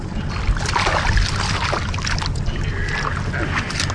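A hooked crappie splashing and thrashing at the water's surface beside the boat, in irregular bursts, over a steady low rumble of wind on the microphone.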